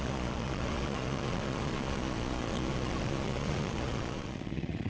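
Steady rushing noise aboard a boat at sea, its engine and the wind. About four and a half seconds in, this gives way to a small engine running nearby with a fast, even puttering.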